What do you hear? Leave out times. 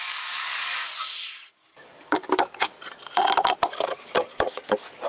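Electric disc sander running while the corner of a hardwood board is pressed against it and ground to a rounded shape, a loud steady grinding with a motor hum under it.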